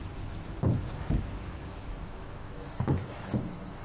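Four dull knocks in two pairs, each pair about half a second apart, over a faint steady hiss.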